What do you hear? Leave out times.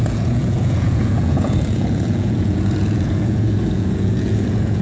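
A procession of touring motorcycles riding slowly past, many engines running together in a steady, deep, low-pitched sound.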